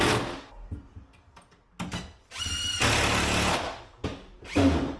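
Cordless power driver running in several short bursts as screws are driven into an MDF cabinet, with a steady motor whine; the longest burst, about a second, comes about three seconds in.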